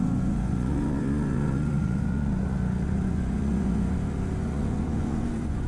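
Motorcycle engine running under way, its pitch rising with the throttle between about half a second and two seconds in, then holding steady.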